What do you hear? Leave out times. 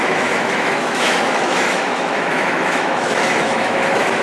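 Inside the cabin of a Scania K230UB bus with a ZF 6HP502C automatic gearbox while driving: steady engine and driveline whine over road noise, with short rattles from the bus body.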